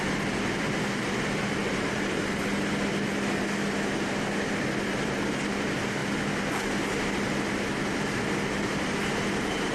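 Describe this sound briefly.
JR 701-series electric train running at a steady speed, heard from inside the car: an even rumble of wheels on rail with a constant low hum.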